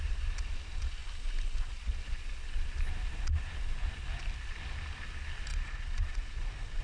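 Low rumble and wind buffeting on a bike-mounted action camera's microphone as a mountain bike rolls over a dirt trail. A few knocks come from bumps, the sharpest about three and a half seconds in.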